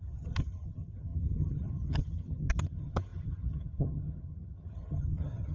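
Small-arms gunfire in a firefight: about six sharp shots at irregular intervals, two in quick succession about two and a half seconds in, over a steady low rumble.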